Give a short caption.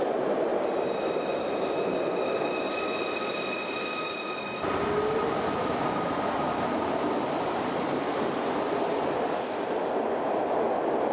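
Stainless-steel Broad Street Line subway cars (Kawasaki-built B-IV) arriving at and running past underground platforms, with steady running noise from wheels on rail.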